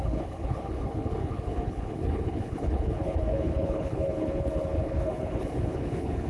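Car driving along a country road, heard from inside the cabin: a steady low rumble of engine and tyres, with a few held steady tones over it.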